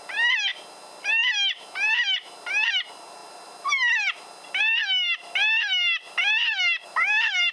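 Coyote predator call playing a prey distress sound: a string of short, high, squealing cries, each falling in pitch, about two a second, with a brief break about three seconds in.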